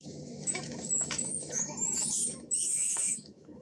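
Macaques screaming in high, wavering squeals during a scuffle between a mother and a juvenile, loudest a little before the end and stopping about half a second before it.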